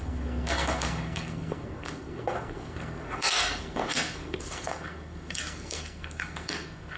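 Tableware and takeout containers being handled during a meal: scattered light clicks and knocks of chopsticks against plastic trays and containers, with one sharper clack about three seconds in and another shortly after.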